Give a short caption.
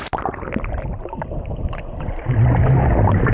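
Pool water sloshing and splashing around a waterproof action camera at the surface.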